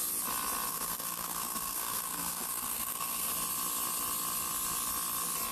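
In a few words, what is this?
airbrush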